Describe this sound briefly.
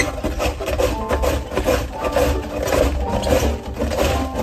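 Cabbage being shredded on a plastic julienne slicer.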